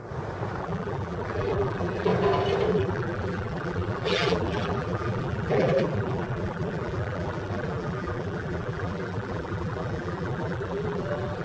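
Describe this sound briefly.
Wheel loader's diesel engine running steadily.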